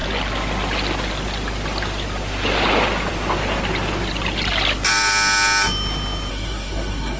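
Low, steady hum and faint hiss; about four and a half seconds in, an electric doorbell buzzes once for just under a second, with one high tone lingering faintly afterwards.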